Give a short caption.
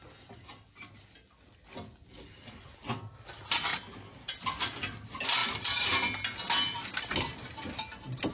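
Gloved hands handling and uncoiling pilot tubing at a gas valve.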